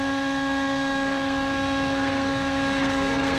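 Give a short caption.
Wind rushing over the microphone.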